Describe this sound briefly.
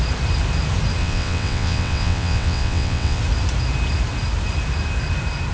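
Summer insects trilling steadily, one holding a continuous high note and another pulsing rapidly above it, over a low wind rumble.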